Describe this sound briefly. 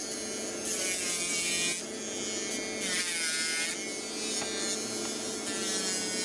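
Promed 520 de Luxe electric nail file running, its handpiece whining steadily as a sanding bit files a gel nail.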